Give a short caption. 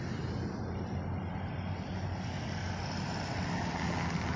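A motor running steadily, a low even hum under outdoor air noise.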